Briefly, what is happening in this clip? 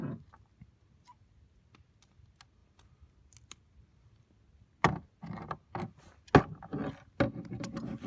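Shell of a boiled Murray crayfish being cracked with a metal cracking tool on a plastic cutting board.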